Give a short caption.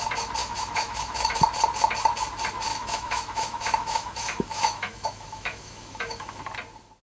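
Small model steam engine running, a fast, even chuff of exhaust beats over a steady hiss. It is running smoothly after a fresh oiling.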